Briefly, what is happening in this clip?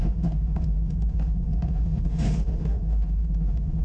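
Bicycle tyres rolling over a loose gravel track, crackling on the stones, under a steady low rumble of wind and road vibration on the camera's microphone.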